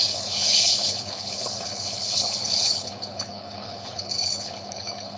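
Dry rice poured from a glass into a kazan of boiling water: a hiss of grains showering in for about three seconds, then stopping, while the water keeps boiling.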